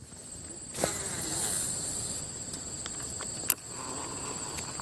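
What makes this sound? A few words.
insects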